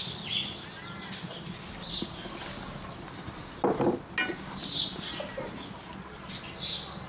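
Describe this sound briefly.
Sporadic clinks and scrapes of a metal ladle and utensils in a large pot of soup, with birds chirping throughout.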